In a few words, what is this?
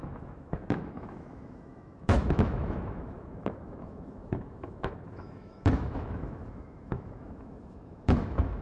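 fireworks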